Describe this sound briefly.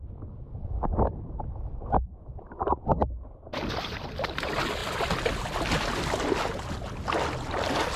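Muffled underwater sound heard through a submerged camera, with many sharp clicks and knocks.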